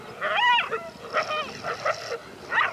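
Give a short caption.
Ethiopian wolves calling as they mob honey badgers near their den.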